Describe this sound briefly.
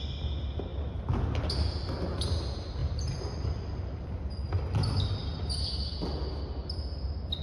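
A basketball bouncing on a hardwood gym floor, with frequent short high squeaks of sneakers on the wood as players stop and cut.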